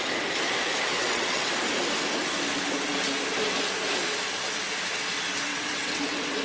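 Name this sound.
diesel train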